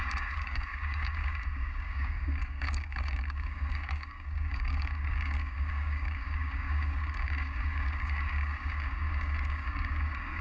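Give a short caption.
Wind buffeting the microphone of a bike-mounted camera as the bike rides fast over a dirt forest trail, with rattles and knocks from the rough ground throughout.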